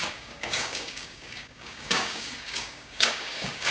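Packing tape on a large cardboard box being scraped and torn open, a series of short scratching, ripping strokes against the cardboard.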